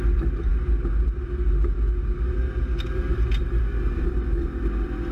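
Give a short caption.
BMW E36 328is straight-six engine heard from inside the cabin under load, its pitch rising and falling repeatedly with throttle and speed, over a steady low rumble and hiss of tyres on a wet track.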